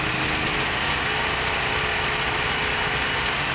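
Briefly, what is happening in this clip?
Engine of a small oil-well drilling rig running steadily.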